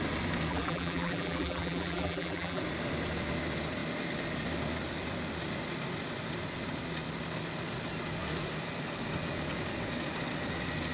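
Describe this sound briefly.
Kubota DC-70G combine harvester running steadily as it cuts rice, its diesel engine hum joined now and then by a faint machinery whine.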